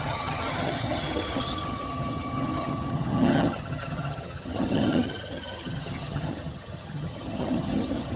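A radio-controlled scale crawler's small electric motor and gearbox whining as it creeps over rough ground, the pitch shifting slightly; the whine cuts off about one and a half seconds in, leaving low outdoor noise with a few short louder bursts.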